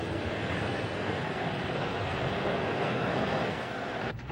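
JNR C62 2, a 4-6-4 steam locomotive, blowing off steam with a steady loud hiss that swells slightly and then breaks off sharply near the end, leaving a lower rumble.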